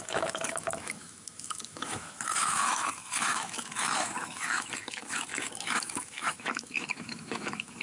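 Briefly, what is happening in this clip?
Close-miked chewing and crunching of Maltesers, the crisp malted-milk centres cracking in quick, irregular crunches.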